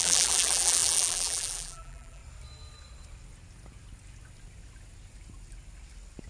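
Flour-coated chicken pieces deep-frying in a kadai of hot oil, with a loud, even sizzling hiss that cuts off about two seconds in. A faint, quiet background follows for the rest.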